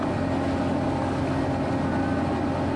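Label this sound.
ship engine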